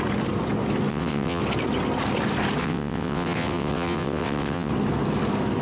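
Fishing boat's engine running steadily, with wind on the microphone and water washing at the hull, and a few short sharp knocks scattered through.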